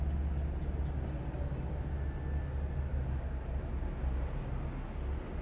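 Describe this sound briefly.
Steady low rumble under a wash of background noise, with no distinct events.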